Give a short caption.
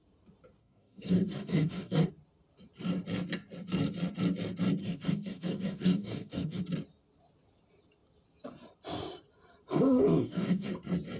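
Small hand saw cutting a slot into a small wooden board, in quick back-and-forth strokes that come in several bouts with short pauses between them.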